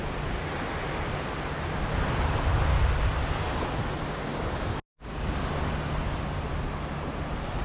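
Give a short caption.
Small waves washing onto a sandy beach, a steady rush of surf mixed with wind rumbling on the microphone.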